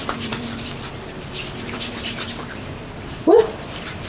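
Hands rubbing lotion into the skin: a soft, faint swishing of palm against palm.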